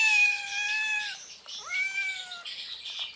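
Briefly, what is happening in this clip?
Domestic cat in heat calling.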